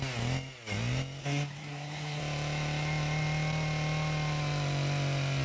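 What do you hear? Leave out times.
Husqvarna 61 cc two-stroke chainsaw with 3/8-inch chain revving up and cutting through a large log at full throttle. The engine note sags and wavers as the chain bites through the wood.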